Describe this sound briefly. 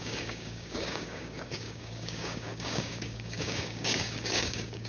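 Footsteps crunching through dry fallen leaves on a forest path, in an uneven walking rhythm.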